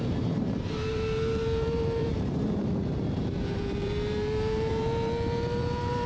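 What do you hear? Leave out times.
Kawasaki ZX-6R inline-four sportbike engine through an Arrow titanium race exhaust, pulling hard at high revs with a rising pitch.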